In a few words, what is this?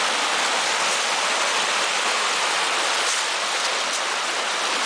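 stream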